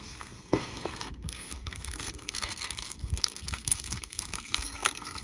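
Foil Pokémon booster pack wrappers crinkling and rustling as packs are pulled from the box and shuffled together in the hands, with a knock about half a second in.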